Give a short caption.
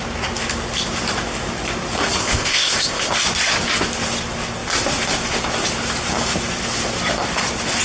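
Ferrets scrabbling in and over a nylon-fabric cat play tent.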